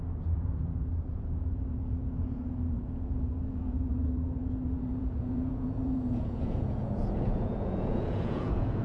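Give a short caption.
Road traffic on a wide multi-lane street.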